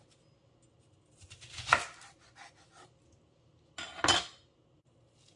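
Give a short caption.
A Wüsthof knife cutting through a large white onion on a wooden cutting board.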